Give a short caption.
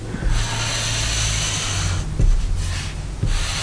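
Permanent marker drawn across paper in several long straight strokes, each a scratchy rub with short pauses between. A few soft low thumps come in between.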